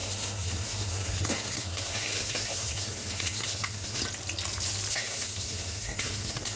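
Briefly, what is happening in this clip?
Rohu fish pieces frying in hot oil in a metal kadai, a loud steady sizzle, with a spatula scraping and clicking against the pan as the pieces are turned and lifted.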